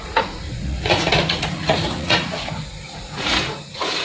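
Wooden spatula scraping and knocking dried red chillies around a dry nonstick pan: a string of irregular light clicks and scrapes as the chillies are turned for dry-roasting.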